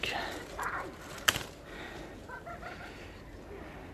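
Apple-tree leaves and branches rustling as apples are picked by hand, with one sharp click about one and a half seconds in. Faint bird chirps in the background.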